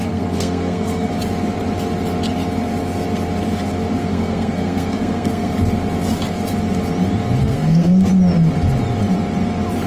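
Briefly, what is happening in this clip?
Anycubic Photon M3 Max resin printer running with a steady hum.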